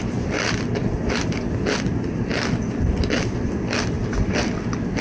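A kettle-cooked potato chip being chewed with the mouth closed: short crisp crunches in a steady rhythm, somewhat under two a second.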